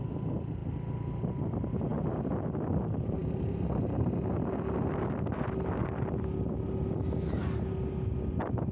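Wind rushing over the microphone of a moving motor two-wheeler, with its engine running underneath. A steady hum joins in about three and a half seconds in and holds until near the end.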